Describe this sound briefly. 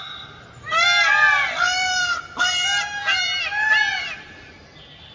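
Peacock calling.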